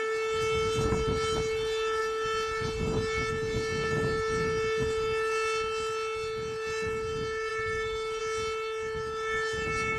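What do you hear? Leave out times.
Fire station siren sounding the call-out alarm for volunteer firefighters.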